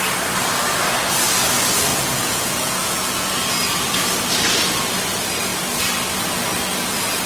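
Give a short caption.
Steady din of sawmill machinery running: conveyors and lumber transfer chains, with a low steady hum and a few short hisses.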